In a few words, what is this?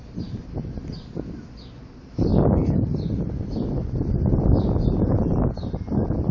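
bird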